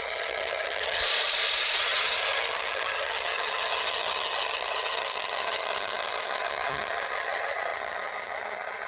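Toy electric train running along its track close by, a steady mechanical whir of motor and wheels that is loudest about a second in as the train goes by.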